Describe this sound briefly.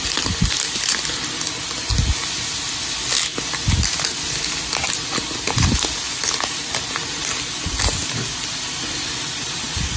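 Steady hiss.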